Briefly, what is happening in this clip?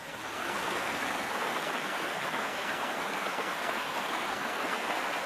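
Heavy rain hissing.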